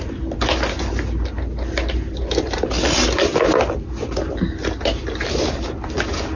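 Fabric shoulder strap of a water-bottle sleeve being pulled through its adjuster to lengthen it: faint rustling and scraping with scattered small clicks, busiest a little past the middle.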